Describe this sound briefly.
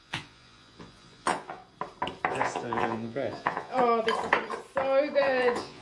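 A metal fork clinking and scraping against a glass mixing bowl while a tuna mixture is stirred.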